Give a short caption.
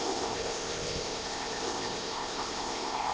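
Electric drill motor powering a homemade wood lathe.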